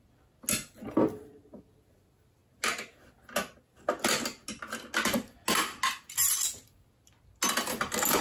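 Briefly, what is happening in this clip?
Metal clamps and clamp blocks on a wooden stock-bending jig being handled and loosened: irregular clinks, clicks and knocks of metal on metal and wood with short pauses.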